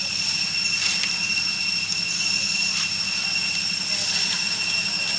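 Outdoor forest ambience: a steady, unchanging high-pitched insect drone over a low, steady rumble.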